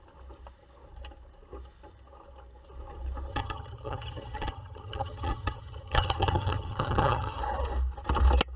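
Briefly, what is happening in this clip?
Wind buffeting the microphone over water rushing and splashing along the hull of a Laser 2 sailing dinghy under way, with scattered knocks and scrapes from the boat.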